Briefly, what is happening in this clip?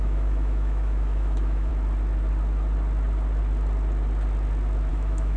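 A steady low electrical hum with evenly spaced overtones.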